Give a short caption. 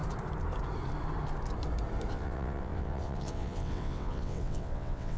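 Steady low rumble with light clicks and rustles scattered through it, as from a handheld phone being moved around a car interior.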